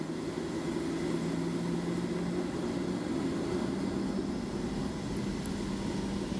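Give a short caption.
Boeing 737 jet engines heard from inside the cabin during takeoff. A low hum rises in pitch as the engines spool up.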